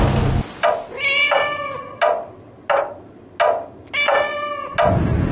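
A heavy hit, then sharp ticks about every 0.7 seconds, with two drawn-out, meow-like animal calls between them. A soft rushing noise comes in near the end.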